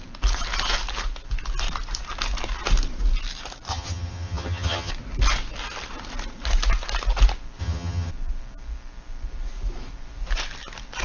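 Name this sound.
foil wrapper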